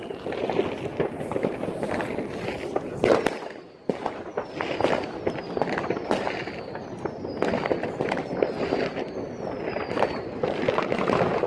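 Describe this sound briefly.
New Year's Eve fireworks and firecrackers going off all over town: a dense, irregular stream of bangs and crackles over a constant rumble of further explosions.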